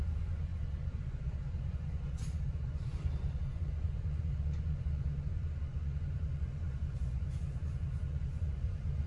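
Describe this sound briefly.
Alexander Dennis Enviro 400 MMC double-decker bus in motion, heard from inside.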